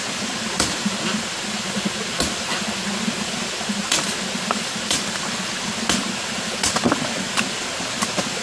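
Machete chopping at the stalk of a wild banana bunch: a series of sharp chops, about one a second.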